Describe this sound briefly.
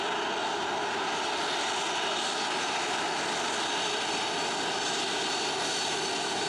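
Boeing 737-500's twin CFM56-3 turbofan engines running at taxi power: a steady jet whine over a broad rushing hiss, with a few faint high steady tones and no change in level.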